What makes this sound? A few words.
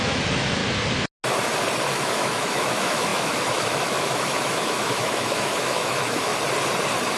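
waterfall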